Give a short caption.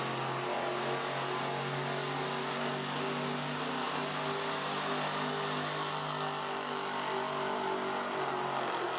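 1974 Ford F-250 pickup's gasoline engine running hard at high revs, pulling a weight-transfer sled down a dirt track.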